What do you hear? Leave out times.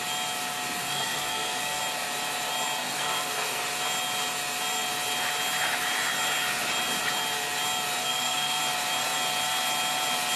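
Pressure washer running, its water jet hissing against a car's engine bay as the degreaser is rinsed off, with a steady whine from the pump over the spray.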